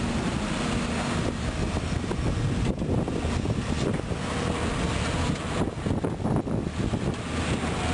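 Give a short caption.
Volvo EC210B tracked excavator's diesel engine running under load as the boom and bucket dig through mud. A steady engine note whose pitch comes up in stretches as the hydraulics work.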